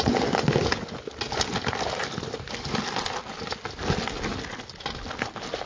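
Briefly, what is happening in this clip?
Dry bread pieces crackling and crunching as hands crumble and mix them in a stainless steel bowl.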